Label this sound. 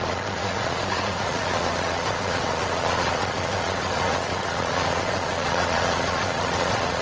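car engine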